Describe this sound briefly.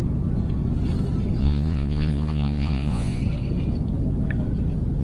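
Wind buffeting the camera microphone in the open: a steady low rumble.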